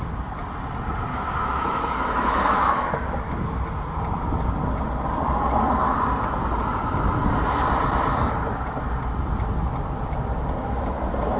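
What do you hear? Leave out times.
Road traffic passing a parked car: a steady low rumble.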